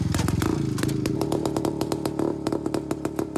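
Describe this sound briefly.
DKW NZ 350-1 motorcycle's single-cylinder two-stroke engine riding past on a dirt track, its exhaust beats plainly separate.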